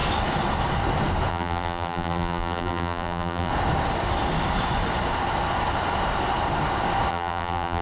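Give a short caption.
Steady running noise of a Shinetsu Line train heard from inside the moving passenger car.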